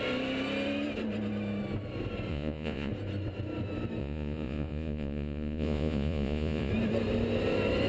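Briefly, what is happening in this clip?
Holden Commodore V8 Supercar's V8 engine heard from inside the cockpit while lapping, its note climbing under acceleration and dropping in steps at gear changes and lifts several times.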